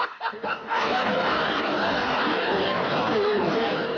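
A few short laughs from one voice, then a studio audience laughing together for about three seconds.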